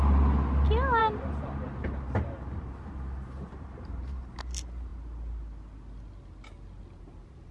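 Low engine rumble of a motor vehicle, loud at first and fading away over several seconds, with a short rising call about half a second in and a few sharp clicks later.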